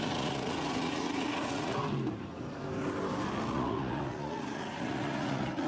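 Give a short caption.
Pickup truck engines revving hard while drifting, their pitch rising and falling again and again over a steady squeal of sliding tires.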